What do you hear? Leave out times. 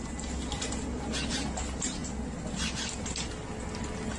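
A small bird bathing in a shallow water tub, splashing in short bouts of quick, light flicks of water.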